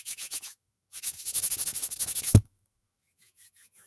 Sound effects > Human sounds and actions
Rubbing my hands together
rub, laptop-recording, rubbing